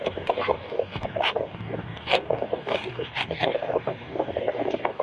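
Thick pomelo rind being sliced off against a bonti's upright curved blade: quick, irregular scraping and cutting strokes, several a second, as the fruit is turned and pared.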